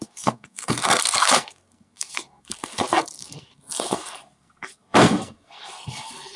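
Cardboard box and wrapped trading-card packs being handled, giving crinkling and crackling in a string of short bursts, the loudest about four and a half seconds in.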